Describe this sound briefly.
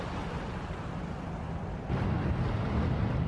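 Jet airliner engines during a landing, with a steady hum over a broad rumble and wind buffeting the microphone. The sound changes abruptly a few times with cuts between aircraft.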